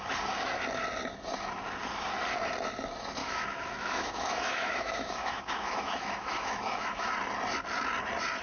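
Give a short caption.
Fingernails scratching steadily on a printed cardboard box.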